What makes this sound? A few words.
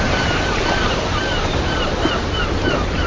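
waves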